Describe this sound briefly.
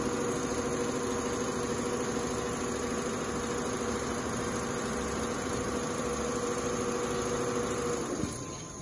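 Richpeace two-head CNC sewing machine stitching leather panels.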